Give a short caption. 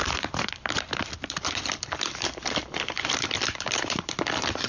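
Clear plastic toy packaging crinkling and tearing as it is pulled open and handled, in dense crackling bursts.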